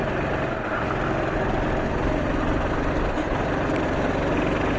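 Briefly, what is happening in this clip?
Racing kart engine running at speed over a heavy low rumble, with its note rising and falling through the lap.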